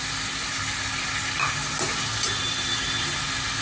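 Raw prawns and shredded cabbage sizzling in hot oil in a wok, a steady hiss, with three sharp metal clinks about halfway through.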